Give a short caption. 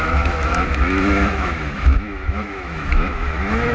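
Supermini-class motocross bike engine revving hard and dropping back over and over as it accelerates and shifts through the gears, with heavy wind rumble on the microphone.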